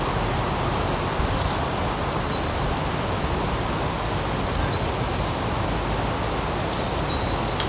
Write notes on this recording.
nel bosco delle cesane, col mio registratore digitale. ho equalizzato solo un po' le alte che alzando il gain al massimo tira su tutto il fruscio